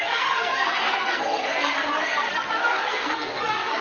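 Crowd of students talking at once in a packed room: steady, overlapping chatter with no single voice standing out.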